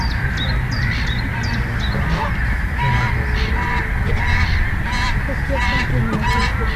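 Geese honking in a series of short calls that grow louder from about three seconds in, over a steady low background rumble, with a few high small-bird chirps at the start.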